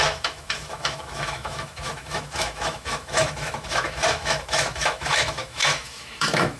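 Small screwdriver turning a screw into a toy oven's housing: a run of small scraping clicks and ticks.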